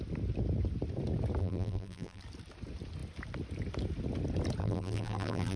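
Water splashing and sloshing alongside the boat as a muskellunge is held at the surface and swims off on release, in uneven irregular splashes, with wind rumbling on the microphone.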